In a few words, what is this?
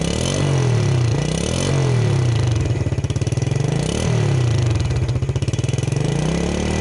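motorcycle engine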